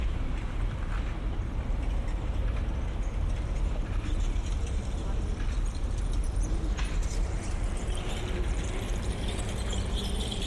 Berlin: Vermessungspunkt Maybachufer / Bürknerstraße - Klangvermessung Kreuzkölln ::: 15.06.2012 ::: 02:32